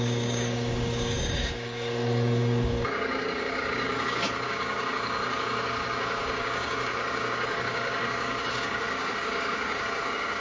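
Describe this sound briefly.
Bandsaw motor running steadily while the blade cuts a block of dyed, stabilized curly birch for the knife's handle scales.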